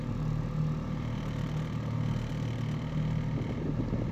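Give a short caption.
A motorboat's engine running steadily.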